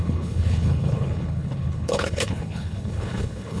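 A steady low hum, with two sharp knocks about two seconds in, a third of a second apart, as someone climbs into the driver's seat of a car.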